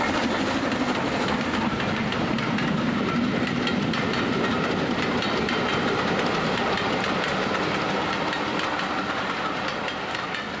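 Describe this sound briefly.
A train running on rails.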